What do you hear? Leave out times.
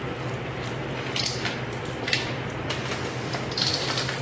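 Spatula scraping and folding thick cookie dough full of M&M candies in a stainless steel mixing bowl.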